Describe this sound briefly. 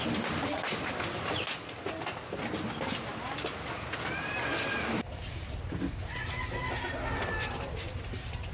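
Chickens clucking and a rooster crowing in the background.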